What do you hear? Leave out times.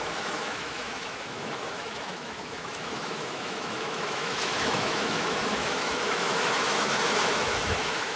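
Ocean surf breaking and washing up on a sandy beach.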